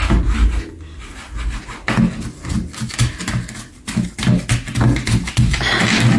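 Applicator tip of a bottle of diamond-painting sealer pressed and rubbed over the rhinestones of a diamond painting canvas: soft, uneven scratchy rubbing with small clicks, coming and going in short strokes.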